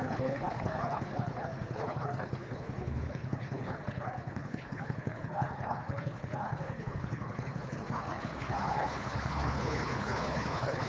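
Indistinct voices and the general bustle of a busy market stall, with crackling of plastic snack bags being handled over a steady low hum.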